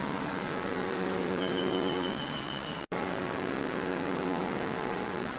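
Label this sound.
engine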